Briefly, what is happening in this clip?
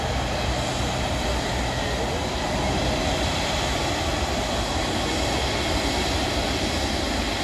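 Jet engines of a Boeing 767 airliner taxiing: a steady low rumble with a thin, high whine.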